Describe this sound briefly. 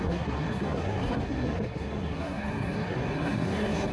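Passenger train coaches running on curving track, with the wheels rumbling and clattering on the rails.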